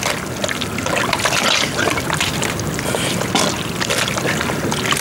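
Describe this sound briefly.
Thick wet mudflat mud squelching and popping with many small sharp smacks as a person crawls through it.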